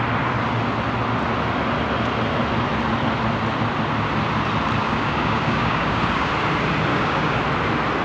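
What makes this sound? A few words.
traffic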